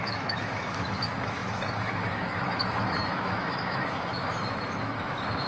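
HO-scale model train running past on a curved track: the steady running noise of its motor and metal wheels rolling on the rails.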